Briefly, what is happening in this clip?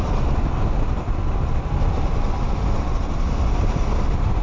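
Suzuki motorcycle's engine running steadily while riding along a road, mixed with rushing wind noise.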